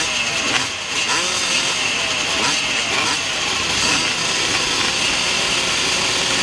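A pack of vintage motocross bikes revving at the start gate, among them a 1985 Kawasaki KX250 two-stroke. Many engines are blipped up and down over one another, with pitches rising and falling throughout.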